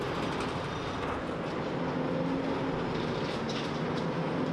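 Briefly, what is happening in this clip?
Refuse truck's diesel engine running as the truck moves slowly along the street.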